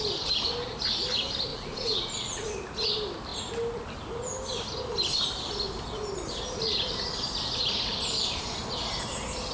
River Frome, Dorchester, UK - Sounds of the riverside on a Sunday morning
Sat on a bench at 5.45 on a Sunday morning. A dog walker passes and says something. Other sounds are wildlife and the A35 in the distance.